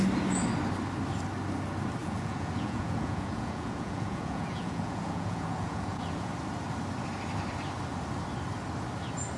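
Steady outdoor background noise with a low hum, a few faint high chirps near the start and near the end.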